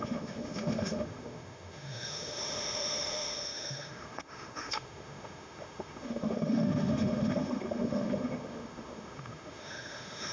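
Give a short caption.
Scuba diver breathing through a regulator underwater: a hissing inhale.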